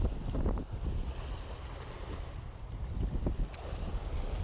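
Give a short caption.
Loud, gusty wind rumble on the microphone over waves washing against a rocky breakwater.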